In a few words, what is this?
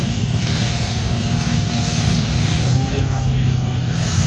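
bus engine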